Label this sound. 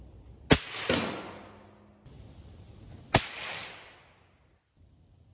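rifle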